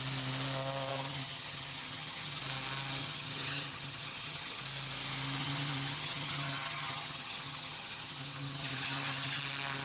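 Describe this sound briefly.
Pressure washer jet blasting a concrete walkway at close range, cleaning off grime: a loud, steady hiss of spray with a steady low hum beneath it.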